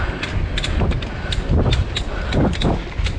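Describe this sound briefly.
Bicycle rattling and creaking over a rough dirt trail.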